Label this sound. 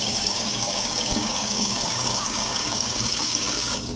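faucet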